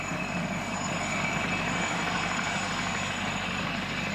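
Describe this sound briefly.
Helicopter turbine engine and main rotor running close by, a steady loud sound with a high turbine whine on top.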